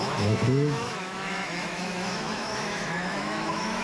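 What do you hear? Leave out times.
Large-scale RC Formula 1 race cars' small two-stroke petrol engines, several at once, revving up and down as the cars lap the track.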